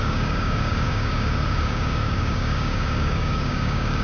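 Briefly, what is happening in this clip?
Steady drone of an Embraer Tupi's four-cylinder Lycoming piston engine and propeller as heard inside the small cabin, with air rushing past and a steady high whine above the low drone, unchanging throughout. The airplane is in a gentle descent toward landing.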